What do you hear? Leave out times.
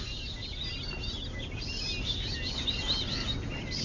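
Rapid, twittering bird-like chirps over a low steady rumble.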